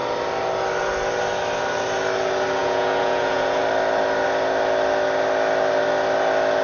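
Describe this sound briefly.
Electric pressure washer running steadily, a constant motor-and-pump hum with the hiss of the spray, as the lance washes the foam-covered engine bay of a car.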